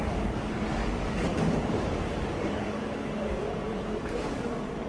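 London Underground tube train standing at the platform with its equipment running: a loud, steady rumble with a low hum.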